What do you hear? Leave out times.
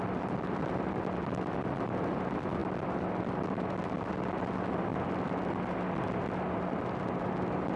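Honda CBR650R's inline-four engine running at a steady, unchanging pitch while cruising, with a steady rush of wind and road noise.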